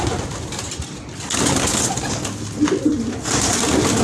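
Racing pigeons cooing, with two loud bursts of wing-flapping, about one and a half seconds in and again about three and a half seconds in.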